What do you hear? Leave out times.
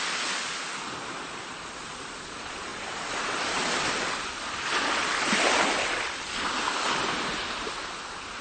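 Sea surf: waves rolling in and washing back.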